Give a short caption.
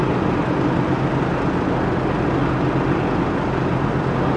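Steady outdoor background hum of distant road traffic and harbour noise, even throughout, with faint voices in it.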